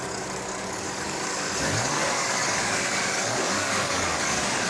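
2015 BMW M4's twin-turbocharged inline-six idling, then revved up twice about two seconds in and again about halfway through, falling back toward idle near the end. The revs are kept below 4,000 rpm because the engine is brand new.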